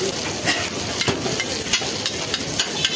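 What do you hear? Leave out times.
Metal spatula knocking and scraping on a large flat iron griddle, sharp irregular clacks over the sizzle of frying chicken.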